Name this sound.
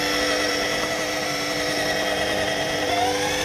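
food processor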